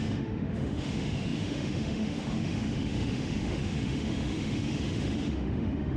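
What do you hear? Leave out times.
Steady low hum and rumble of a standing WAP-5 electric locomotive, with stretches of high hiss that come and go several times.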